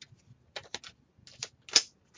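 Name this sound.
foil wrapper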